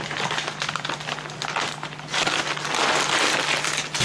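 Wax paper being peeled off the underside of a baked chocolate sponge cake, crinkling and rustling in irregular bursts, loudest around two and a half seconds in.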